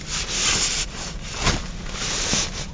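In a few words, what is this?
rustling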